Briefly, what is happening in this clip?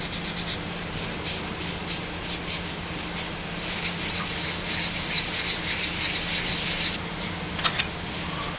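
Sanding a small plastic model-kit part by hand with a sanding sponge, a dry scratchy rubbing. It comes as a run of quick, even back-and-forth strokes.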